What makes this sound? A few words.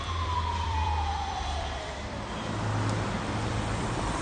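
siren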